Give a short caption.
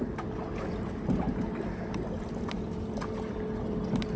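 Small wooden boat's engine running steadily with a low hum.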